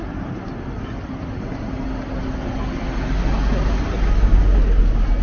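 Street traffic: a motor vehicle's low engine rumble grows louder about halfway through, as if passing close by.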